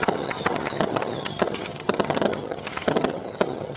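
Firecrackers going off in irregular sharp cracks, several a second, with a few short high-pitched tones now and then.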